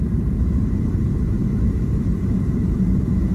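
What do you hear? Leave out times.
Inside the cabin of a Boeing 737-800, its CFM56 jet engines and airflow make a steady low rumble with a faint whine during the landing roll.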